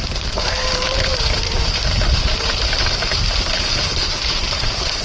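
Bicycle tyres rolling over a gravel path: a steady crackling crunch full of small clicks. A faint short tone sounds about half a second in.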